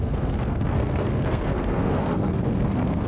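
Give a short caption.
Freefall airflow rushing over a camera microphone: a loud, steady wind roar heavy in the low end, the sound of a skydiver falling at speed.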